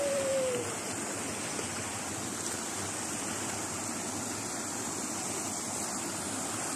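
Small waterfall pouring over a low stone wall into a shallow river, rushing steadily.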